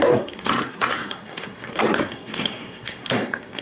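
Brass 300 Winchester Magnum rifle cartridges clinking and knocking in their cartridge tray as it is handled and set down, an irregular run of sharp clicks with a heavier knock at the start.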